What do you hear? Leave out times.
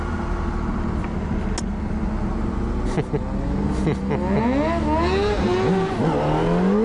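2005 Honda CBR600RR inline-four with a Yoshimura exhaust and removed catalyst, heard from the rider's seat. It runs at steady revs.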